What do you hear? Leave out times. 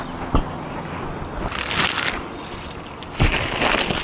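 A small clear plastic bag crinkling and rustling as it is handled.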